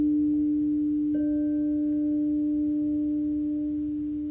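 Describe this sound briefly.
Crystal singing bowls ringing: a steady, pure low tone with a few higher overtones, slowly fading.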